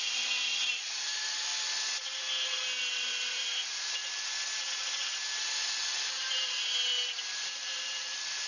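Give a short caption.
Electric angle grinder with a thin cutting disc running and cutting into a plastic sheet: a continuous high whine over a hiss of cutting, the pitch dipping now and then under load.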